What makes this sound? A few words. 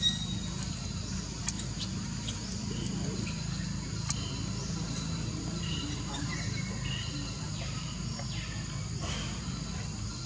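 animal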